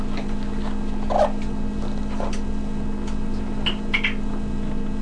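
Pages of a large glossy picture book being turned and handled: scattered short rustles and a few brief squeaks, over a steady low hum.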